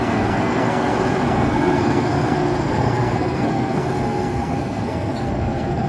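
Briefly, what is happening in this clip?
T-150K tractor's YaMZ V-type diesel running steadily under load while pulling a cultivator, growing louder as it comes near.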